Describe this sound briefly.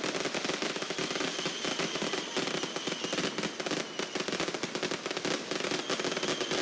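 Fireworks going off in a dense, unbroken barrage of crackles and bangs.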